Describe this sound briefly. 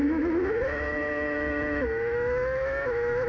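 Formula 1 car's engine heard from the onboard camera behind the cockpit, running at moderate revs.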